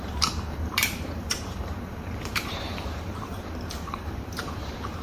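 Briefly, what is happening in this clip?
Close-up eating sounds: chewing a mouthful of fried noodles, with irregular wet smacking clicks of the mouth and a steady low hum underneath.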